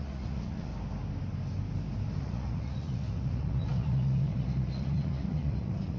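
Bus diesel engine running with a low, steady drone that gradually gets louder, strongest around three and a half seconds in.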